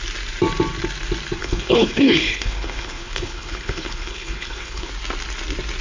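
Chopped Swiss chard and softened onion sizzling in hot oil in a pot, stirred with a wooden spoon as the chard goes in. A brief louder sound comes about two seconds in.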